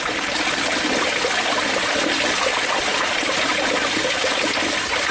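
Steady running water, an even trickling noise.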